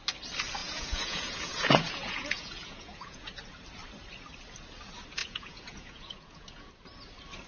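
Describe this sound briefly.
Water trickling and lapping at a river's edge, with scattered light clicks and knocks.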